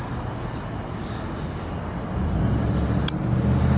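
Street traffic, with a vehicle's low engine hum growing louder through the second half. A single sharp tick sounds about three seconds in.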